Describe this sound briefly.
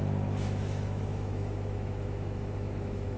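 Coffee vending machine dispensing.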